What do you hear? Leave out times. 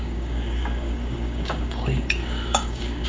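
A fork clinking and scraping against a ceramic plate while cutting into food.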